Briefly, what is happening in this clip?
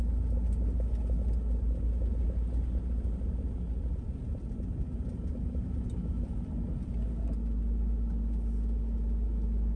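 Mercedes Sprinter camper van driving on wet roads, heard from inside the cab: a steady low rumble of engine and tyres with a faint hum.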